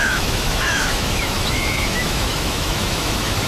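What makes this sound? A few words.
bird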